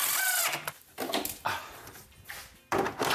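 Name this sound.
tool case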